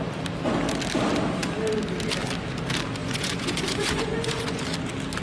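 Sealed kraft-paper pillow packs crackling and rustling as they are handled, with irregular sharp crinkles over the steady running noise of a flow-wrap packing machine.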